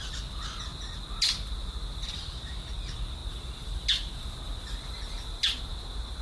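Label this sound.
bird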